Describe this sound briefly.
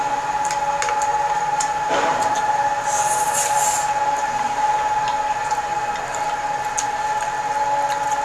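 People eating pancit canton noodles with chopsticks.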